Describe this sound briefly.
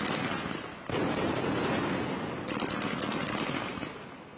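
A 208-shot fireworks cake firing.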